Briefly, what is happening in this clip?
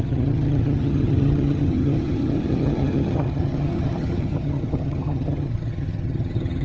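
Italika motorcycle engine running under way, heard on board, its note rising and falling a little with the throttle.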